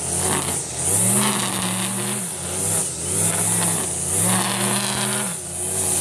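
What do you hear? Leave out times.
Backpack brush cutter's small engine running while cutting grass, revving up and dropping back again and again as the throttle is worked.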